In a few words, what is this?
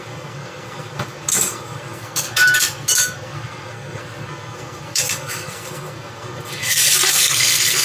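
stir-frying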